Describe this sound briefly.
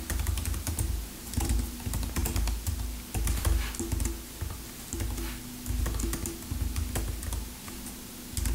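Typing on a computer keyboard: quick runs of keystroke clicks with brief pauses between them.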